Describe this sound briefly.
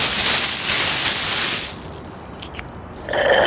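Eating sounds: a paper food wrapper crumpling and crunching.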